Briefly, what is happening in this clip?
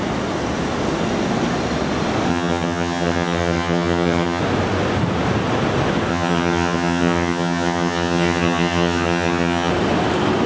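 Steady road traffic noise from a busy multi-lane road.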